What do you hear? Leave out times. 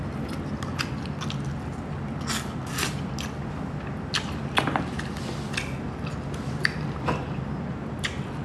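A person chewing and biting into crispy lechon kawali (deep-fried pork belly) with rice, with scattered sharp crunches at irregular intervals over a steady low hum.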